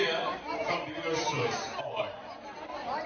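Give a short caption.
A man talking into a handheld microphone over a hall's loudspeakers, with audience chatter around him.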